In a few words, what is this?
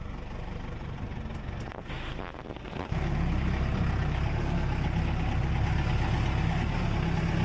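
vehicle engine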